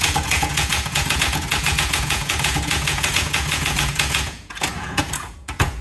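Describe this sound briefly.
Olympia Traveller portable manual typewriter.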